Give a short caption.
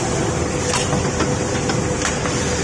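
Richpeace automatic collar and bag-opening sewing machine running.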